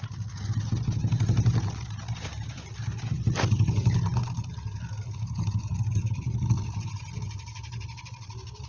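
Homemade scribbling robot's small motor buzzing as the robot vibrates across paper on its coloured-pen legs, the buzz swelling and fading; a sharp click about three and a half seconds in.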